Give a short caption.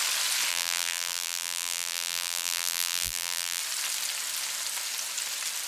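Karaage chicken pieces deep-frying in hot oil.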